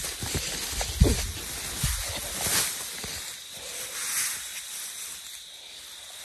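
Dry grass rustling and swishing as an elephant calf and a person walk through it, with a few low thumps, the loudest about a second and two seconds in.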